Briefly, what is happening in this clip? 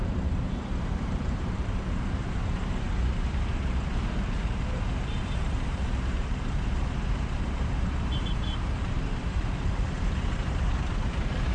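Steady road and engine rumble from a car driving through city traffic, with a few short car horn toots.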